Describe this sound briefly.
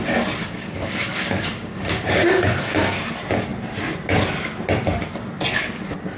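Hands rubbing spice masala into whole sardines in an earthenware pot: soft wet squishing and scraping.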